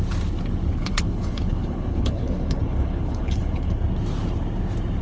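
Steady low rumble of a car cabin, with a few faint clicks and a brief soft rustle as a sandwich is put together.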